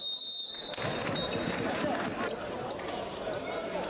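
Indoor sports hall with voices chattering and a ball bouncing on the court. About a second of high whistle at the start, then a shorter blast about one and a half seconds in, typical of a referee's whistle.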